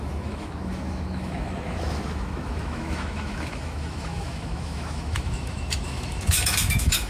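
Wind rumbling on the microphone, then a few light clicks and, about six and a half seconds in, a loud rattling clatter of metal lasting about a second: a coin-lock shopping trolley being unlocked and pulled free of a row of nested trolleys.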